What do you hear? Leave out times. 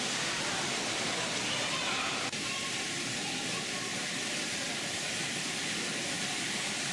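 Indoor waterfall, a steady rush of falling water.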